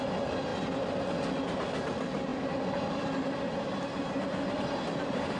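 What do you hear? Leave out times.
Empty coal hopper cars of a freight train rolling past close by, a steady loud rumble and clatter of steel wheels over the rail joints.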